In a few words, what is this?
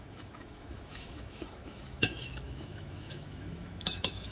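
cutlery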